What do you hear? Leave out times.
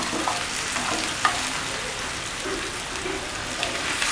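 Potato and raw banana wedges frying in hot oil in a nonstick pan: a steady sizzle, with a wooden spatula stirring them and a few short ticks against the pan.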